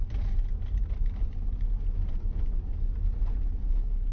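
Steady low rumble of a van's engine and road noise, heard from inside the cabin while driving.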